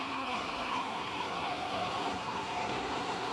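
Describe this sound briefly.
Sawmill band saw machinery running steadily: a continuous mechanical drone with several steady hums underneath.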